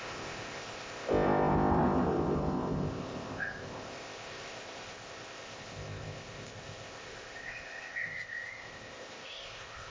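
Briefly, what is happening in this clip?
Steady rain falling.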